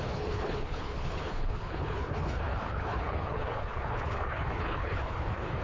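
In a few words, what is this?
aircraft engine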